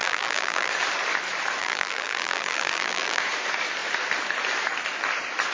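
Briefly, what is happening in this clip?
A large crowd applauding in a gymnasium.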